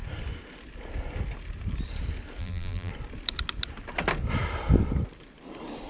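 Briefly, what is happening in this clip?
Mountain bike rolling along a dirt forest trail: wind buffeting the microphone over the rumble of the tyres.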